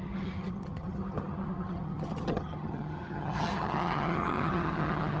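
Road traffic: a car passing, its noise swelling through the second half, over a steady low hum. A single sharp knock sounds just before the middle.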